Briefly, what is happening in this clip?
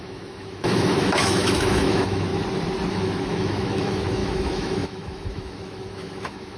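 Steady mechanical hum.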